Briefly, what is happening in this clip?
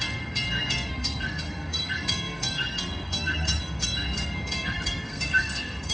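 Level-crossing warning bells ringing in a quick, steady rhythm over the low rumble of a Brightline Siemens Charger SCB-40 diesel locomotive creeping slowly up to the crossing.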